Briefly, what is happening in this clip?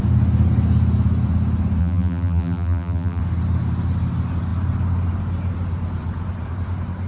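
Low, steady engine rumble that slowly fades away.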